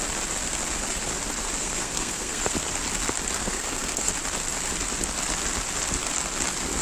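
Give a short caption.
Heavy tropical rain pouring steadily onto a street covered in standing floodwater.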